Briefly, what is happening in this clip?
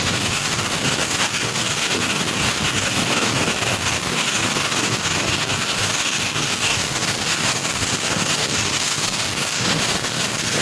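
Rotary power tool grinding and abrading rust off an old steel hacksaw frame, running steadily.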